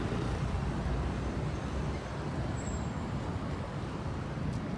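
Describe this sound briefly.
Road traffic: motor vehicles passing with a steady low engine and tyre rumble.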